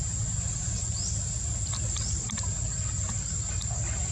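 Insects droning with a steady high-pitched buzz over a low rumble, with short rising chirps every second or so in the first half and a single sharp click about halfway through.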